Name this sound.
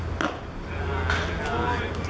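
baseball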